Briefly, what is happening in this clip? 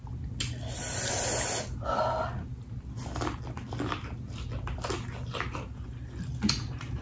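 Close-miked eating sounds: a person biting and chewing corn on the cob.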